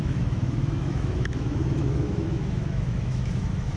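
Steady low rumble of vehicle engines and street traffic, with a short click about one and a half seconds in.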